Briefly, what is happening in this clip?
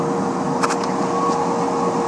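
Haas VF4 CNC vertical mill's spindle and end mill cutting 304 stainless steel under flood coolant: a steady whine over the hiss of the coolant spray.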